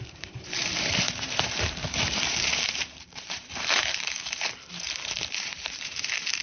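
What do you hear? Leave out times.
Plastic bubble wrap crinkling and crackling as it is handled and pulled around a wrapped bottle.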